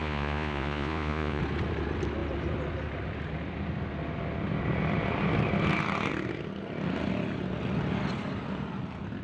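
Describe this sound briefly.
A Toyota Land Cruiser 40-series off-roader's engine running as it rolls over gravel.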